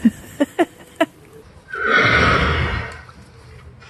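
A horse blowing a long breath out through its nostrils, about a second long, near the middle. Before it come four short sharp sounds in the first second or so.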